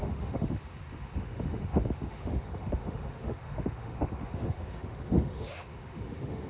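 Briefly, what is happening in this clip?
Wind buffeting the microphone in uneven gusts.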